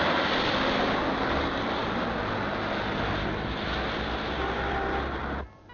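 City street traffic with a bus's engine running as it passes, loudest at first and slowly easing off; the din cuts off abruptly near the end, leaving quiet room tone.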